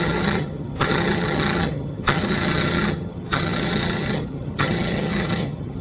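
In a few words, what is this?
espresso machine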